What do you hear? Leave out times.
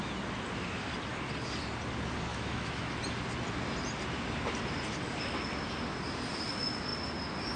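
Steady low rumble and hum of trains at a railway station.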